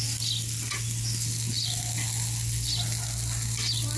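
Pork strips sizzling on a charcoal grill, with a sharp click of metal tongs about half a second in and a few faint crackles, over a steady low hum.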